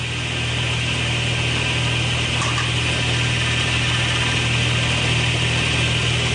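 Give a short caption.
Table saw running steadily, its blade cutting short wooden blocks off a cleat on a crosscut sled.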